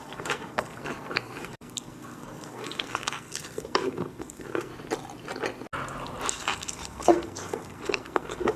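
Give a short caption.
Close-miked eating: big bites and chewing of a burger.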